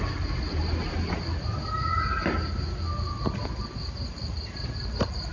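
A cricket chirping in a steady, fast, even trill, with a few faint clicks and a low hum underneath.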